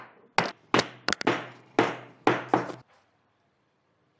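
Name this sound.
hammer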